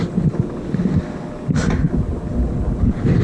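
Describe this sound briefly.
Lauser Sauser alpine coaster sled running along its steel rail, wheels rumbling and rattling with frequent small knocks.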